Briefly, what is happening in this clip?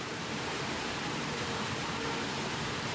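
Steady hiss of background noise, with no other distinct sound.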